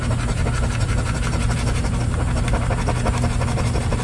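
Metal-rimmed scratcher coin scraping the latex coating off a lottery scratch-off ticket in a quiet, steady run of short strokes, over a faint low hum.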